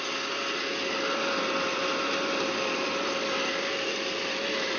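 Vitamix blender motor running steadily, blending a thick cherry, balsamic and honey purée, with an even whirring hum and a steady whine.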